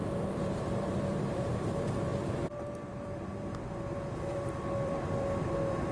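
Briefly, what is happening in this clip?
Embraer E190's GE CF34-10E turbofan engines heard from inside the cabin while taxiing: a steady hum with a constant whine.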